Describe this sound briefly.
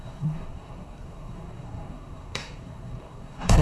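Sheet of paper being handled, folded in half and creased on a tabletop: soft rustles and scrapes of paper and hands on the table.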